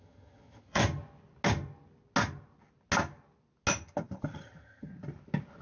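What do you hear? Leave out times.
Firewood and kindling being split and handled by hand: scattered wooden knocks and clunks.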